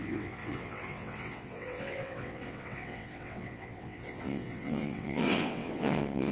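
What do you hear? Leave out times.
Low workshop background.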